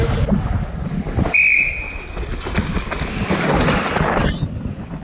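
A single short, loud whistle blast about one and a half seconds in, one steady high note. Then a rising rush of noise as a downhill bike's tyres tear through loose dirt, cut off abruptly.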